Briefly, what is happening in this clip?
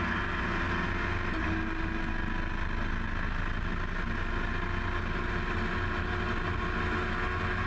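Dwarf race car's motorcycle engine running hard at high revs, heard from inside the cockpit.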